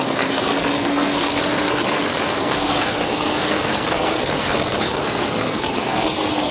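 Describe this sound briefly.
Motorcycle engine under way on a race track, with heavy wind rush over the microphone.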